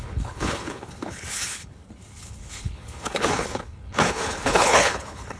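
Scraping and rustling as things are pulled out of a car's back seat, in several bursts, the longest and loudest about four to five seconds in, over a steady low rumble.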